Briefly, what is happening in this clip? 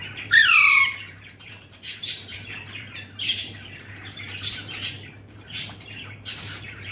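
Young Alexandrine parakeet calling.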